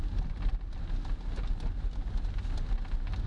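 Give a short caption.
Steady low rumble of a car being driven, heard from inside the cabin, with a fainter hiss over it from tyres on a wet road or rain.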